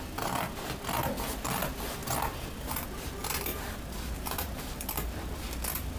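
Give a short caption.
Scissors cutting through fabric: a run of short, sharp snips at an irregular pace.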